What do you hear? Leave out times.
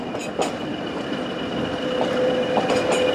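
Passenger coaches rolling past with their wheels clicking over rail joints.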